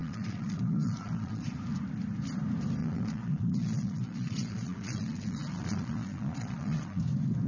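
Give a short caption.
Leaves and branches brushing and crackling against a handheld phone as it is pushed through shrubs, in many short irregular bursts, over a steady low rumble.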